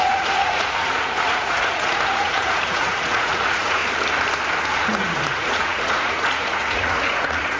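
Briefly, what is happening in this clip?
Audience applauding steadily in a hall, with a voice or two calling out over the clapping.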